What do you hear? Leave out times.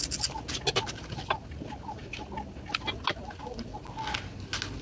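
Scattered sharp clicks and taps from hands working sisal rope onto the rim of a cardboard basket.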